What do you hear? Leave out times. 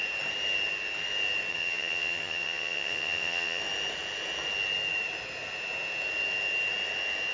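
Electric mixer running at one steady speed, whisking set, cooled crème pâtissière until it is smooth again.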